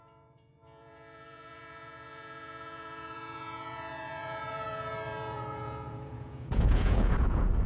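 Train horn blowing, a short blast and then a long chord that swells louder and drops slightly in pitch. It is cut off about six and a half seconds in by a loud crash, the loudest sound here.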